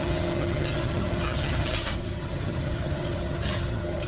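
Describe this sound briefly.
Steady low drone of shop machinery. Over it come a few sharp knocks and clatters as a clay roof tile is handled and set on the sandblast cabinet's metal mesh grate.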